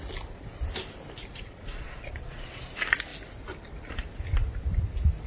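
German shepherd puppy chewing a raw chicken quarter, with irregular sharp crunches, the loudest a little under three seconds in. A low rumble joins in during the last second and a half.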